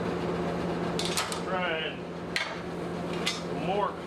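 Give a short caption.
Sharp metallic clanks and clicks of locking C-clamps and blacksmith tongs knocking against steel plate and a steel worktable, with a few short scraping squeals, over a steady machine hum.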